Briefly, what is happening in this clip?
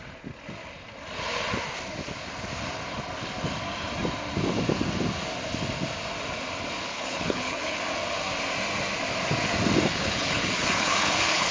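Toyota Land Cruiser BJ40's diesel engine running under load as it ploughs through mud and water, with the spray and churning of the tyres.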